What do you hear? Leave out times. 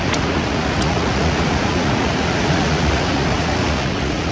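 Sea surf breaking steadily onto a cobble beach, a continuous wash of waves, with wind on the microphone.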